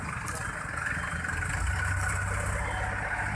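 A motor vehicle engine running nearby in street traffic, its low rumble growing louder a little past halfway, with voices of people standing around.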